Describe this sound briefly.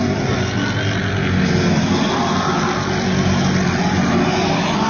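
Several dirt-track race car engines running hard together during a race, their notes rising and falling as the cars go around the oval.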